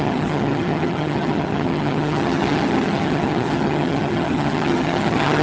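Steady rush of fast-flowing, turbulent river water, with wind buffeting the microphone.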